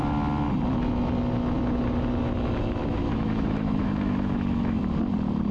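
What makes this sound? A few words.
motorcycle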